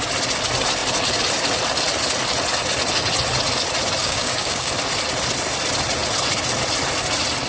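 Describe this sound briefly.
Prawns in a watery tauco sauce simmering in a pan: a steady bubbling sizzle.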